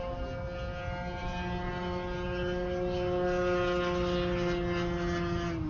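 E-flite Cherokee 1.3m RC plane's electric brushless motor and propeller whining steadily in flight. The whine grows a little louder past the middle, then drops noticeably in pitch about a second before the end.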